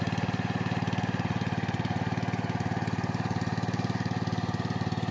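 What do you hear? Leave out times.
Small engine-driven water pump running steadily at constant speed, drawing water up out of the pond.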